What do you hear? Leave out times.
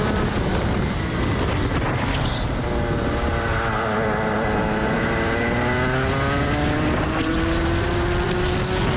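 Rotax 125cc two-stroke kart engine at high revs, heard from on board.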